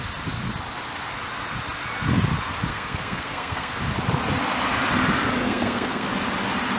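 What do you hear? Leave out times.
Outdoor background noise.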